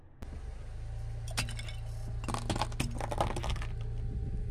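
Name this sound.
plastic cracking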